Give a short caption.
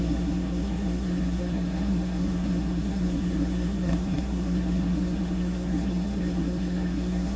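Steady low electrical hum with a few faint clicks, and no other sound: the bare soundtrack of silent archival film.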